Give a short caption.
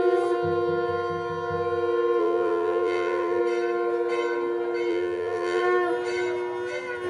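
Several conch shells blown together in long held notes at different pitches, overlapping into a steady chord.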